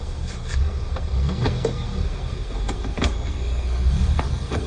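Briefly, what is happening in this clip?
Plastic fuel filler flap and latch of a Honda SH125i scooter being worked by hand.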